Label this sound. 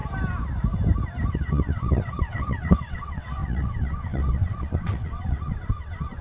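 siren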